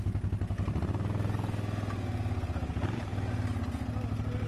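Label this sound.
ATV engine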